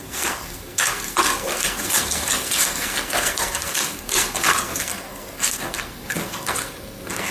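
Paintbrush stirring and scraping thick structural primer in a clear tray, tinting it a light green: a busy run of irregular clicks and scrapes of the brush against the tray, thinning out near the end.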